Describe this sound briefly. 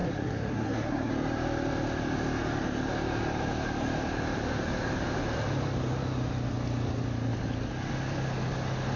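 ATV engine running as it rides along a dirt trail, under a steady rush of wind and tyre noise.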